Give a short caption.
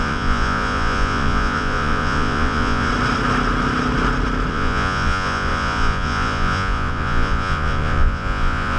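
Motorcycle riding at speed: a steady rush of wind over the microphone on top of the engine's low drone.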